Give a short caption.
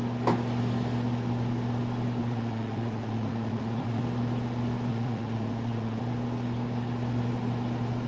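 A steady low machine hum.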